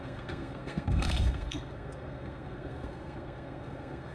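Wet cat food being scooped from a foil tray with a plastic spoon and set onto a plate: a short scraping clatter about a second in, then a sharp click with a brief ringing note, and a faint click near the end.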